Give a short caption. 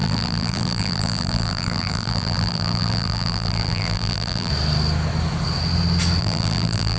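Outdoor summer ambience: insects trilling steadily in long stretches that break off briefly now and then, with a few short bird chirps and a low background hum.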